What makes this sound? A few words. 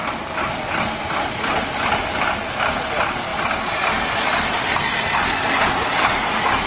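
truck engine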